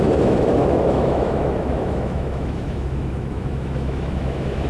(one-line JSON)
{"title": "Allée Lecourtois, Saint-Pair-sur-Mer, France - 008 AMB MER ST PAIR SUR MER GROSSES VAGUES MIX PRE 6 HAUN MBP 603 CARDIO ORTF", "date": "2021-05-26 17:39:00", "latitude": "48.81", "longitude": "-1.57", "altitude": "6", "timezone": "Europe/Paris"}